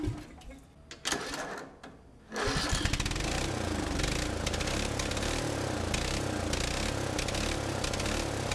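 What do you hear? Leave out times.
A riding mower engine is cranked over by its starter, sputters and catches in bursts, and dies.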